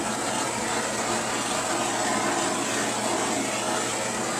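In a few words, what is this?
torch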